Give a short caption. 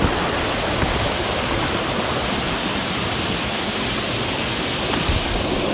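Mountain stream running over rocks: a steady rushing of water.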